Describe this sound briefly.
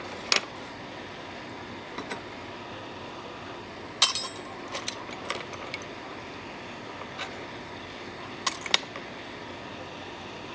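Hot air rework gun blowing steadily over a phone circuit board, reflowing the solder under a reballed power IC. Scattered sharp metallic clicks and clinks sound over it.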